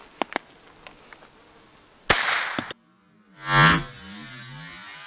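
A single .22 Long Rifle shot from a Cooey Model 39 rifle about two seconds in: a sharp crack with a short decaying tail. After a brief drop to silence, a low humming swell rises and fades about three and a half seconds in, and a faint steady hum follows.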